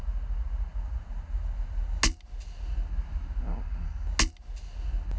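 Air rifle firing: three sharp cracks, the first about two seconds in, the next about two seconds later and the last a second after that, over a steady low rumble.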